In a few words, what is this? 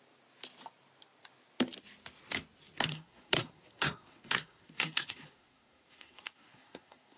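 slime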